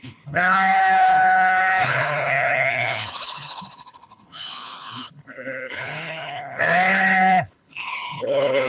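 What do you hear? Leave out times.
A flock of goats and sheep bleating: many wavering calls, one after another and often overlapping.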